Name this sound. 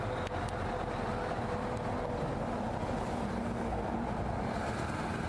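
truck engine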